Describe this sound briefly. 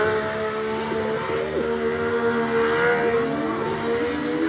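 Muscle car's engine revved hard during a smoky burnout.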